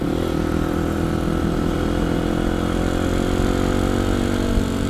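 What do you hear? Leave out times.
Kawasaki KLX 250's single-cylinder four-stroke engine pulling the motorcycle along, its pitch climbing slowly as it accelerates.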